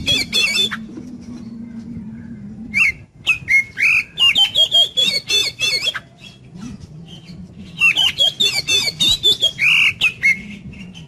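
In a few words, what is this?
magpie-robin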